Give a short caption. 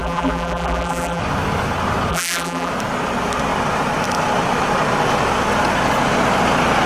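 Diesel semi truck engine running steadily.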